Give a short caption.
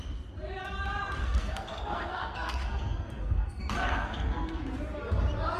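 Badminton rackets striking shuttlecocks in rallies, heard as many sharp clicks, together with footsteps and shoes on the wooden court floor, echoing in a large sports hall.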